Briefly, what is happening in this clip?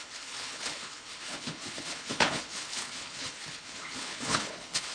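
Plastic packing bag rustling and crinkling as it is pulled open by hand, with a few sharp crackles.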